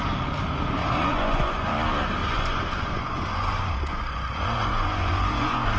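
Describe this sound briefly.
Motocross bike's four-stroke single-cylinder engine heard up close from the bike, revving hard and easing off over and over as the rider accelerates, shifts and brakes around a dirt track.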